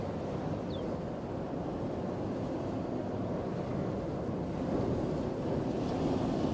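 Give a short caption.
Sea surf breaking and washing on the shore, with wind rushing over the microphone.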